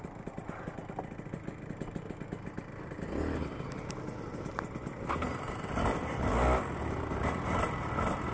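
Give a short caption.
Rotax Junior Max single-cylinder two-stroke kart engine heard from onboard, its note falling as the kart slows.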